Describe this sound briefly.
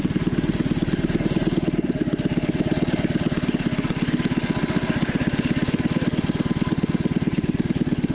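A 212cc single-cylinder four-stroke small engine running steadily under load, driving a kayak's propeller, with the propeller churning and splashing the water close by.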